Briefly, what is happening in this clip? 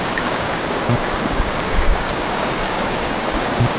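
Steady rushing noise, with a few faint low knocks.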